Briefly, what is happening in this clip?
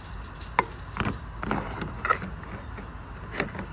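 Scattered clinks, taps and light knocks of camp cooking gear being handled: a spatula and skillet on a mini propane stove, and a plastic food container being moved and opened. A steady low background noise runs underneath.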